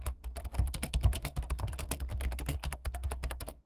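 Rapid, irregular clicking like keyboard typing, about ten clicks a second, over a low hum. It cuts off suddenly shortly before the end.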